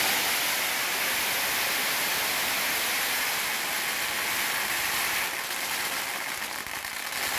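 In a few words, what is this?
firecrackers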